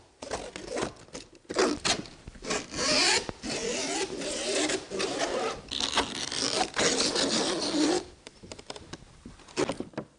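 Utility knife slicing through the old nylon skin along the deck of a skin-on-frame kayak: a few short strokes, then one long continuous rip of several seconds, a pause, and more cutting near the end.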